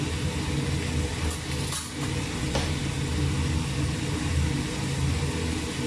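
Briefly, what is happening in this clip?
Meat frying and sizzling in a metal pot while a wooden spatula stirs it, knocking against the pot a few times. A steady low hum runs underneath.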